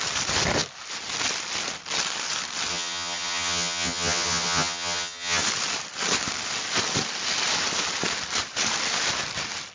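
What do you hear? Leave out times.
Clear plastic packaging being crinkled and crumpled by hand.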